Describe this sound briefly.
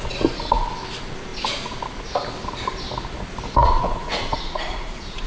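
Handling noise close to a desk microphone: scattered soft clicks and rustling.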